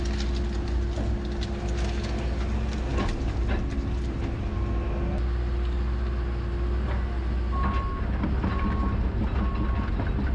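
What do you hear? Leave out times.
Tracked excavator's diesel engine and hydraulics working under load, heard from inside the cab.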